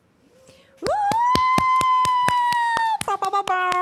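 Hand clapping, about six claps a second, starting about a second in, over a long high-pitched cheering 'woo' that glides up at its start; near the end the voice drops to a lower held note.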